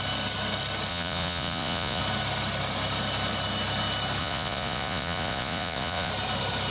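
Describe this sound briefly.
Captain 25 hp mini tractor's diesel engine running steadily under load while driving a Captain mini rotavator through the soil.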